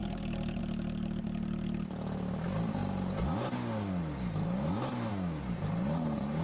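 2018 Porsche 911 GT3's naturally aspirated 4.0-litre flat-six, fitted with a Brooke Race Exhaust rear bypass system, heard from behind at the tailpipes. It holds steady revs for about two and a half seconds, then drops back and is blipped up and down about four times in quick succession.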